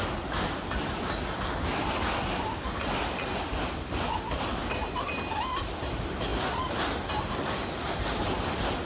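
Autorack freight cars rolling past, their steel wheels clattering over rail joints in an uneven clickety-clack over a steady rumble.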